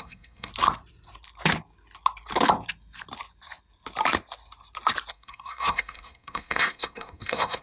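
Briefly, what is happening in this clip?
Glossy slime being stretched and squeezed by hand, giving sticky clicks and crackling pops.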